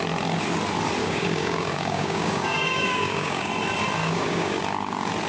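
Motorcycle engines running and revving inside a steel-mesh globe of death, their pitch shifting up and down as the riders circle the cage.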